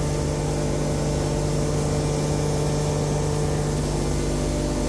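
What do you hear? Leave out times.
Stainless steel pulverizer (spice hammer mill) running with a steady motor hum and whine while whole seeds are fed into its hopper to be ground.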